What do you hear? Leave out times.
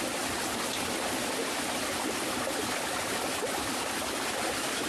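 Mountain stream running over rocks: a steady rush of water, with a few faint clicks over it.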